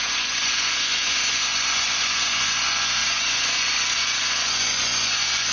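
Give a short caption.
Hilti brushless cordless impact driver hammering continuously as it drives a lag screw into a wooden log through a socket on a hex adapter.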